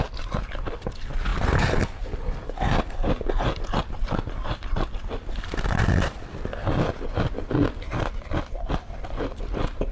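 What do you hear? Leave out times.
Close-miked biting and chewing of a frozen ice treat: a steady run of small crisp crackles.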